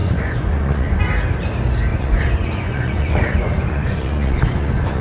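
Outdoor ambience: a steady low rumble with scattered short bird calls, and a single tap about four and a half seconds in.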